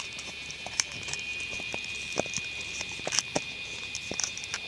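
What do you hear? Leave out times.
Irish Wolfhound puppies gnawing a thin piece of wood: irregular sharp clicks and cracks of teeth biting and scraping on the wood. A steady high-pitched whine runs underneath.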